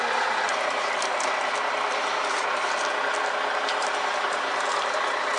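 Steady hum and hiss of idling vehicle engines and traffic, with a few faint clicks.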